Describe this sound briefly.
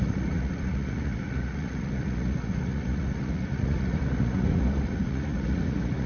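Steady low rumble of wind buffeting the microphone, with faint steady high-pitched tones above it.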